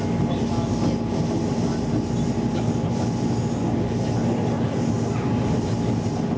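MTR East Rail Line MLR electric train running at steady speed, heard from inside the passenger car: a constant rumble of wheels on the track with a steady hum underneath, not changing in pitch.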